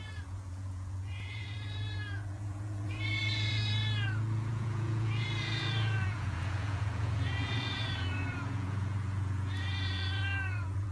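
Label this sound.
cat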